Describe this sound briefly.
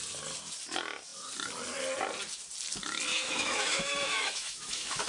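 Several pigs calling continuously, a din of overlapping high, wavering cries and lower grunts.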